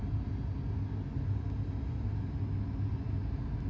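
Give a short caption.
Steady cabin drone of a Boeing 737 MAX 8 in flight, heard from a window seat by the wing. Its CFM LEAP-1B jet engines and the airflow make a loud, even low hum with no changes.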